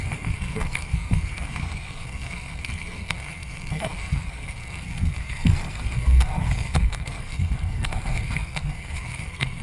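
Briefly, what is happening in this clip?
Boat and water noise on the move, with wind rumbling unevenly on the microphone.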